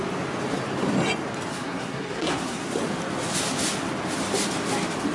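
Knife work on a plastic cutting board as a ribbon fish fillet is skinned and sliced: one sharp knock about two and a half seconds in, then a few faint taps, over steady background noise.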